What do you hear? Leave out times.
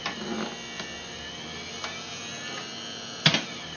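Small electric motor run by a homemade motor controller, giving a steady electric whine that sweeps slowly up and down in pitch.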